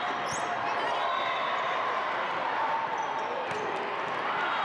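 Indoor volleyball rally amid steady crowd noise from a busy multi-court hall: sneakers squeaking on the sport court, and a sharp slap of the ball being hit at the net about three and a half seconds in.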